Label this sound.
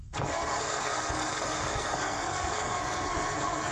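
engine cranking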